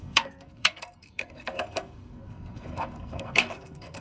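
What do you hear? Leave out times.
An adjustable wrench clinking against a brass fitting on a pressure washer pump as it is repeatedly repositioned and turned to tighten the fitting. The clicks are sharp and metallic and come in irregular clusters.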